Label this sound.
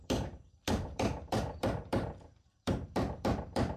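hammer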